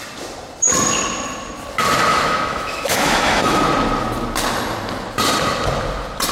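Badminton rally: rackets striking the shuttlecock about seven times, roughly once a second, starting about half a second in. Each hit is a sharp crack that echoes around the hall.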